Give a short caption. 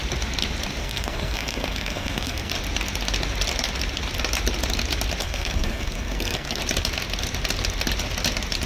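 Light rain falling: a steady hiss full of fine, quick drop ticks.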